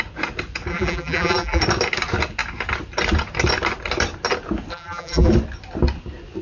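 Irregular small clicks and taps of metal parts being handled as a brass fixing nut is worked on the threaded brass shank of a chrome kitchen mixer tap, with one louder knock about five seconds in.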